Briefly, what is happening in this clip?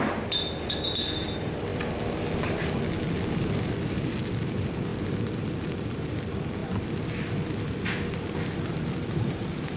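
Spiced sauce simmering and sizzling in an aluminium wok on a gas burner, a steady bubbling hiss.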